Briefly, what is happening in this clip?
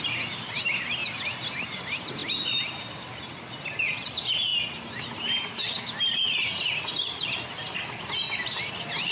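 Female rose-breasted grosbeak singing.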